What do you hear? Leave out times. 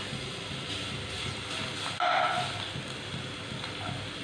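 Grated carrot sautéing in hot ghee in a non-stick pan with a faint steady sizzle.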